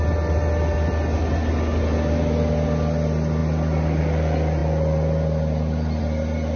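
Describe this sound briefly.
Tractor engine running steadily under load while pulling a seed drill at sowing, a deep even drone with a steady pitch throughout.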